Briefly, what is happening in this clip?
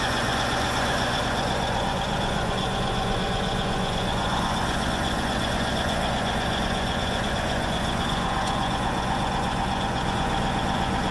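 Caterpillar D9N bulldozer's Cat 3408 V8 diesel engine idling steadily.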